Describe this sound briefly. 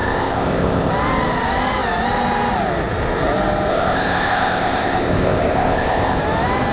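Brushless motors of a 5-inch FPV racing quadcopter (Lumenier 2204 2500kv) with four-blade propellers, whining as heard from the onboard camera. The pitch rises and falls continually with the throttle over a rushing noise.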